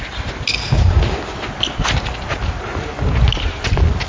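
Soft, irregular thuds of a football being dribbled and feet running on artificial turf, loudest about a second in and again a little past three seconds.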